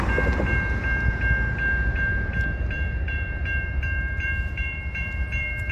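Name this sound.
train horn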